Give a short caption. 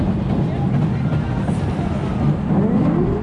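SBF Visa family coaster train running along its steel track, with a steady, loud rumble of wheels throughout.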